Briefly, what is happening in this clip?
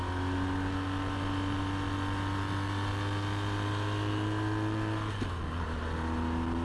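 Motorcycle engine pulling along a mountain road.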